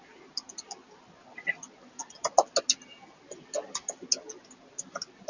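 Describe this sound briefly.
Computer keyboard typing: irregular, light key clicks.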